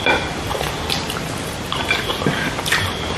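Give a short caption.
Chewing and mouth sounds of people eating rice and egusi stew, with a few short, sharp clicks spread through it.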